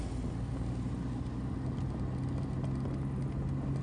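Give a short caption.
Car engine and road noise while driving.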